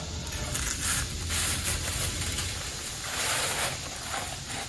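Dry concrete mix being shaken out of a bag into a cart tub, a rushing, hissing pour that comes in several surges.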